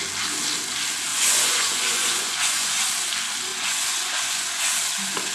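Tomato-onion masala sizzling in hot oil in a kadhai, stirred with a wooden spatula: the masala is being bhuna, fried down in the oil. A steady sizzle with faint repeated scrapes of the stirring.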